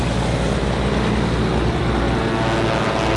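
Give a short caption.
A Spitfire's piston engine and propeller as it flies past.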